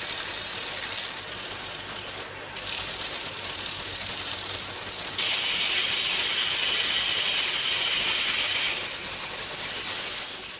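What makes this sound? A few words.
hiss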